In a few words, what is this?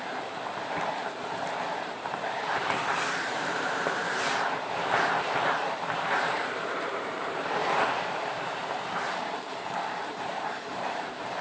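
vacuum cleaner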